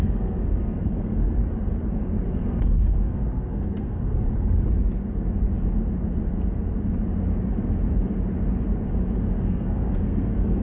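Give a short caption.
Steady road noise heard inside a moving car's cabin: engine and tyres on asphalt at cruising speed, a low even rumble.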